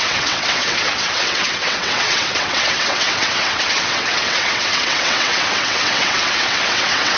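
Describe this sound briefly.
Large hail pelting pavement and vehicles: a dense, steady clatter of countless small hits.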